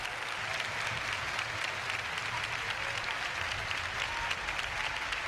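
Large congregation applauding steadily in worship, with a few voices calling out faintly over the clapping.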